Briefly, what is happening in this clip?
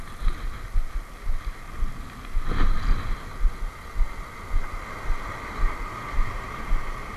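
Muffled rumbling and irregular bumping of wind and handling noise on a phone microphone wrapped in plastic.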